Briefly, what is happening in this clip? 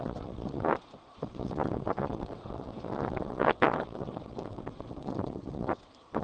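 Wind buffeting the microphone of a camera on a moving bicycle.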